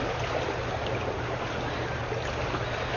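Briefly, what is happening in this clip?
Steady noise of water lapping at a pier a few feet below, over a steady low hum.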